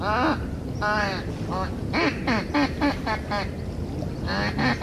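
A series of duck quacks: a longer call about a second in, then shorter quacks, closing with a quicker run of them.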